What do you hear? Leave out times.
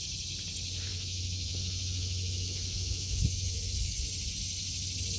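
Chorus of cicadas.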